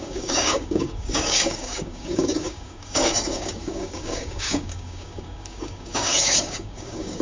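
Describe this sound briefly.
A wooden hand block being scraped back and forth along an old, weathered wooden plank.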